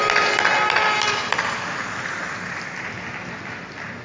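A crowd clapping in unison to the beat, about three claps a second, stopping after about a second and a half, then the sound fading away.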